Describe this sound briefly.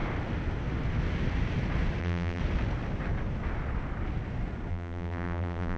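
Wind rushing over an MD80 microcam's microphone in paragliding flight.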